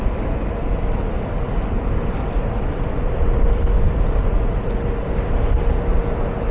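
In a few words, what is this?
wind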